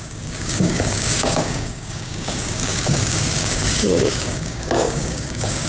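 Grated potato and semolina mixture sizzling in oil in a nonstick frying pan while a spatula stirs and scrapes it, with a few sharper scrapes against the pan. It is cooking on medium-low heat as it thickens into a dough.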